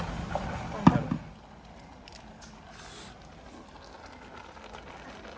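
Handling sounds as ground onion-garlic paste is tipped from a small plastic container into a pot of saag: a sharp knock about half a second in, then faint taps over a quiet background.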